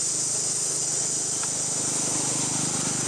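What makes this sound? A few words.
insects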